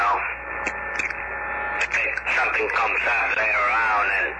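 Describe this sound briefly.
A man's voice received over a CB radio on lower sideband, thin and cut off above and below like a radio speaker, over a background hiss; the S-meter shows a strong incoming signal.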